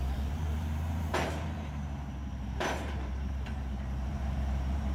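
Borewell drilling rig's engine running with a steady low drone, broken by two short hissing bursts about a second and a half apart.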